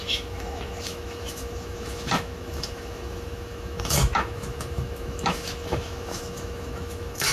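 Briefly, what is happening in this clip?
Knife blade cutting through a sockeye salmon's rib bones.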